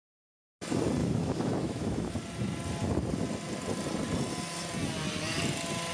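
Steady running drone of construction machinery on a tram-track worksite, starting abruptly about half a second in, with a held machine tone that dips and recovers slightly about four and a half seconds in.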